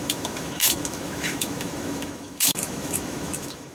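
Handling noise on a workbench: scattered small clicks and taps as a Velcro strip, bristles and a hot glue gun are handled, two of them sharper, about a second in and near three seconds, over a steady low hum. The sound fades out at the end.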